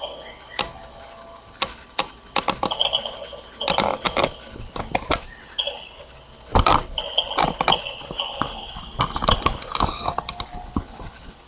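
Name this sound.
clicks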